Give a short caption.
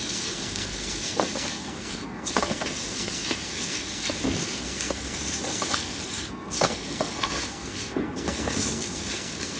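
Noodles sizzling in a hot wok as they are stir-fried.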